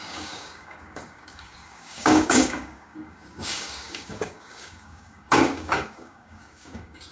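A metal oil tin used as a hand weight clunks and knocks in time with the repetitions of a floor chest exercise. Two louder clunks come about 2 and 5.5 seconds in, with fainter knocks between them.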